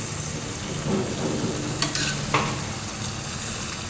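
Jalebis frying in hot ghee in a kadhai, a steady sizzle, as a slotted spoon turns them to crisp on both sides. Two light clicks come about two seconds in.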